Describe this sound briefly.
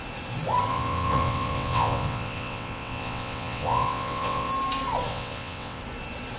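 Vertical wall printer's print-head carriage travelling up and down its rail.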